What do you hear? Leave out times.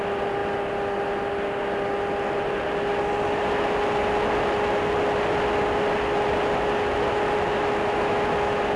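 Electric motor and propeller of a Yagi RC flying wing, heard from its onboard camera: a steady whine over loud wind rush.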